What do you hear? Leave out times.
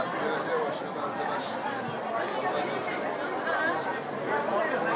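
Crowd chatter in a busy covered market: many people talking at once in a steady, unbroken babble of overlapping voices.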